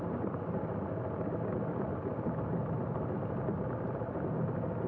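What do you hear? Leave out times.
Steady rushing noise of wind and heavy rain on the camera microphone of a moving motorcycle riding through a downpour, with the bike's small engine running faintly underneath.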